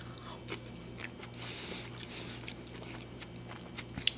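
Close-miked chewing of a mouthful of sushi roll: soft, faint mouth clicks and smacks, with one sharper click about four seconds in.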